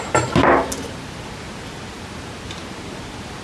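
A couple of sharp plastic knocks about half a second in, as a hot glue gun is set down on a tabletop, followed by quiet room tone.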